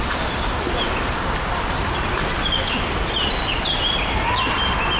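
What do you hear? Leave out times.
Road traffic passing, with two vehicles swelling louder.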